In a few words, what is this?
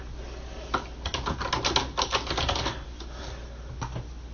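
clicking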